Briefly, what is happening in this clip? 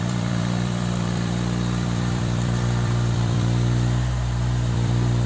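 Mini excavator's diesel engine running steadily, its note dipping briefly a few times.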